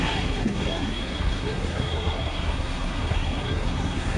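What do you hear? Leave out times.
Busy street traffic: buses, trucks, auto-rickshaws and motorbikes running close by in a steady low rumble, with a faint, thin high tone held through most of it.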